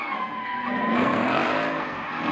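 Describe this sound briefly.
A car drifting, its tyres squealing continuously while the engine revs up and down over and over.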